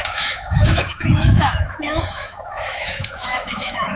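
Handling noise from a phone held by someone on a trampoline: rustling and scraping, with two dull low thumps about half a second apart a second or so in.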